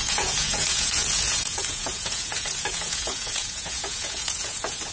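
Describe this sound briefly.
Chopped garlic and green chillies sizzling in hot oil in a nonstick frying pan, stirred with a wooden spatula that scrapes and taps the pan.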